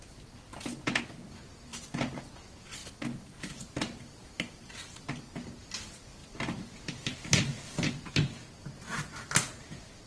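Knife cutting chunks off a piece of long Sicilian zucchini held in the hand, the pieces dropping into a plastic colander: a string of faint, irregular clicks and taps, about one or two a second.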